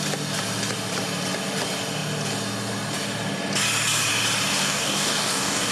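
Cementing pump truck's diesel engine idling steadily. About three and a half seconds in, a sharp, steady hiss suddenly starts and keeps on over the engine.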